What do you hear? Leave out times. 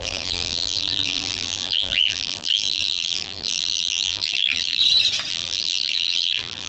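A flock of budgerigars chirping and chattering without pause, many quick high calls tumbling over one another, with a brief flutter of wings now and then.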